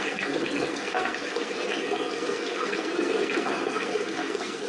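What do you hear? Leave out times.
Tap water running steadily into a sink, with irregular splashing as a face is rinsed with cold water after a shave.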